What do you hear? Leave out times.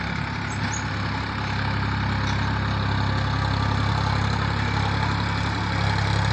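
Massey Ferguson 7250 DI tractor's three-cylinder diesel engine running steadily under load as it drags a land leveller through loose soil.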